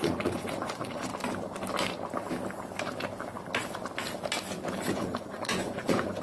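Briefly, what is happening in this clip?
Pot of mung bean and vegetable soup boiling on a gas stove: steady bubbling with frequent sharp pops, over a low steady hum.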